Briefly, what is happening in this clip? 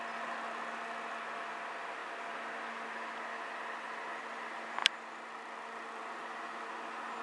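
Steady rush of a flowing river.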